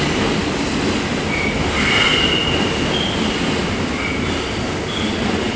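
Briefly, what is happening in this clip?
Tokyo Metro Ginza Line 01 series subway train pulling into a station and slowing.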